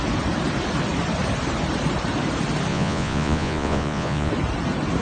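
Hurricane wind and driving rain in a steady, loud rush, with wind buffeting the microphone.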